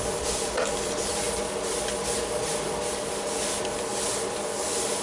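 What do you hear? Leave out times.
A sponge rubbing chalk off a chalkboard in repeated back-and-forth wiping strokes.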